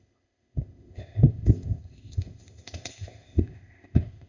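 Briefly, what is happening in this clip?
Hands working a leather wrap on a wooden hiking stick, pulling lacing thread through and shifting the stick on a cutting mat: irregular rubbing, soft bumps and small clicks.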